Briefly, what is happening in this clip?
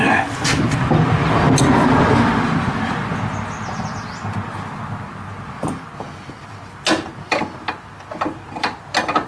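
Irregular metallic clicks and clanks of hand tools being worked on a lawn tractor during a drive-belt repair, with two spells of softer shuffling in between.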